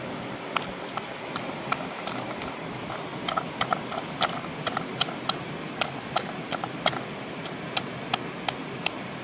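A wooden pestle pounding chilies in a coconut-shell bowl: a steady run of short knocks, about two to three a second, over a steady background noise.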